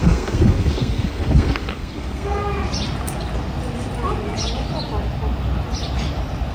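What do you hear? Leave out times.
Footsteps on a cobblestone path.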